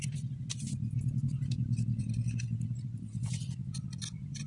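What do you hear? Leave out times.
Knife blade scraping and cutting the bark off a young pear tree's stem to strip a ring of it, a quick string of faint scratchy clicks over a steady low hum.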